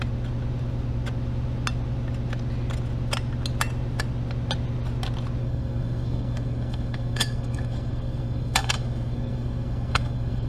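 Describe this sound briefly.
Light metallic clinks and taps of aluminum intake funnels knocking against the aluminum plate as they are twisted and slid down into the carburetors.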